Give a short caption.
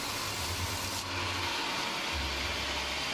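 Sawmill band saw running and cutting a slab off a large hardwood log, a steady mechanical hiss and whir of the blade through the wood.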